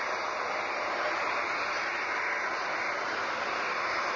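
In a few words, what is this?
jet engine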